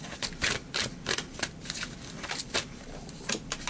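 Tarot deck being shuffled by hand: an irregular run of clicks as the cards slap together, a few each second, with a louder snap just before the end.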